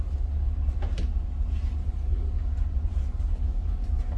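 Steady low rumble and hum of a passenger ferry's engines underway, heard on board, with a few faint clicks.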